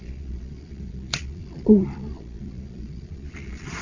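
A single sharp click, then about half a second later a short falling vocal sound, like a brief 'mm' or grunt.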